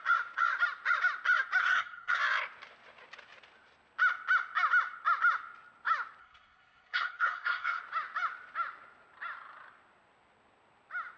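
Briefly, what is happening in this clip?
Crows cawing in runs of short, quickly repeated caws with short pauses between runs.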